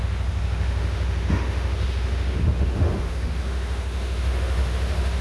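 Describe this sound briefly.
A 2012 Ford F-150's 5.0-litre V8 running at a steady idle.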